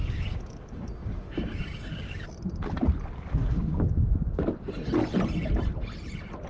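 Wind buffeting the microphone, with sharp knocks on the aluminium boat and the clicking and hiss of a spinning reel being worked against a hooked fish.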